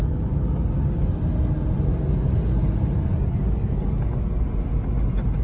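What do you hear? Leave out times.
Cabin noise of a Volkswagen Touareg driving at highway speed: a steady low rumble of engine and road, getting a little louder as the car is pushed to pick up speed.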